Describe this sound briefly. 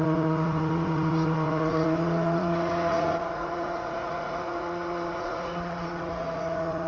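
Electric motor and propeller of a FlyZone Super Cub RC plane in flight, a steady whine with slight wavers in pitch.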